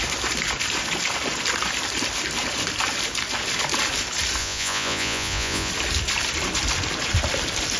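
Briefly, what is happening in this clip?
Garden hose jet splashing steadily onto a swimming pool's surface, with wind rumbling on the microphone.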